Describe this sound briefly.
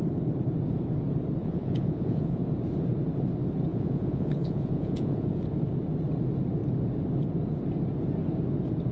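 Steady low cabin noise of an Airbus A330-300 airliner in cruise, the even rush of air and engines heard inside the cabin.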